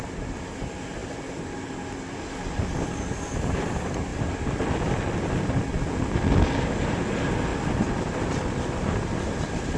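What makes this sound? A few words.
train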